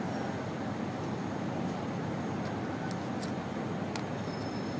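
Steady background noise with a few light clicks from the plastic handlebar phone holder as the iPhone 5 is pulled out of it. The sharpest click comes just before the end.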